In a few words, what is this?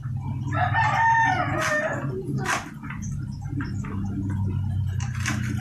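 rooster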